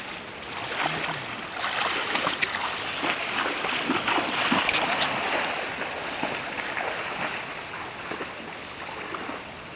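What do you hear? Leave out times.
Water splashing in a shallow, fast-running river over the steady rush of the current.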